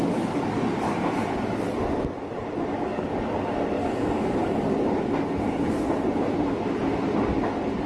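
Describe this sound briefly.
CP 1557, an MLW-built Alco-engined diesel locomotive, running steadily at the head of the train, with wheels clattering over the rail joints. It is heard close up through an open doorway of the carriage right behind it.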